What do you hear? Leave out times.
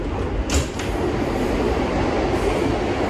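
An R160B subway car running through a tunnel, heard from inside the car: a steady loud rumble of wheels on track.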